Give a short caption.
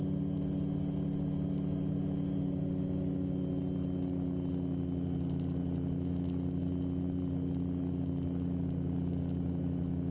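Xenon IV gyroplane's engine and pusher propeller droning steadily in flight, heard from inside the cockpit.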